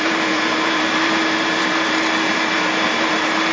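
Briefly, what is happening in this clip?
Caterpillar 330C hydraulic excavator running steadily while its demolition shear works a concrete bridge pier, with a low hum under several high whining tones.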